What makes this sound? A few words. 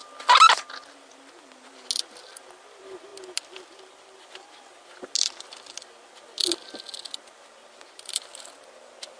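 screwdriver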